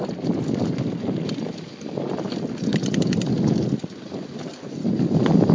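Bicycle ride on a bumpy dirt trail heard through a phone's microphone: wind rushing over the microphone, swelling and fading, with the tyres rolling over the rough ground and a quick rattle of clicks about halfway through.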